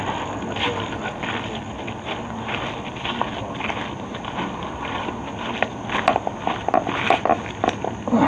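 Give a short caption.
Footsteps of a person walking over dry grass and bare dirt.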